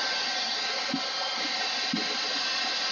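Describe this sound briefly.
Handheld hairdryer running steadily, a rush of air with a faint motor whine in it, blowing onto a diamond-painting canvas to flatten its folds.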